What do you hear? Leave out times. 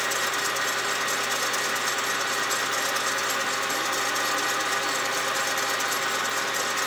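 Metal lathe running steadily, its spindle and chuck turning at speed, giving a constant gear hum with several steady whining tones.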